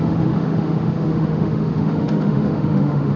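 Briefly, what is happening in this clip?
BMW E39 520i's M54 straight-six running through a straight-piped, muffler-deleted stainless exhaust with two Sebring resonators while cruising.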